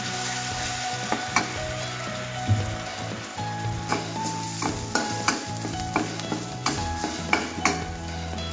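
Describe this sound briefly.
Ground yellow curry paste sizzling in hot oil in a stainless steel wok while a metal spatula stirs and scrapes it, with irregular clinks of the spatula against the wok. The paste is being sautéed until fragrant and cooked through.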